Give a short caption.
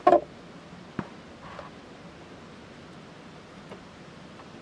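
Cooking utensils clinking and scraping against pots and dishes in scattered clatters.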